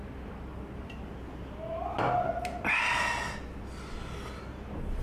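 A stainless steel tumbler is set down on a glass tabletop with a sharp clink about two seconds in. A loud breathy exhale follows after drinking water, with a shorter breath near the end.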